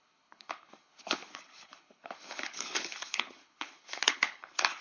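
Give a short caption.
Bark Thins snack pouch crinkling and crackling as it is handled, opened and rummaged in by hand for a piece of chocolate. The crinkling comes in a long run of crackles.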